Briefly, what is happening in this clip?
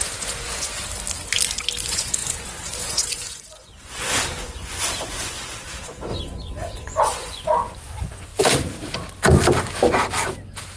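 Water from a garden hose splashing over a bunch of nettle leaves.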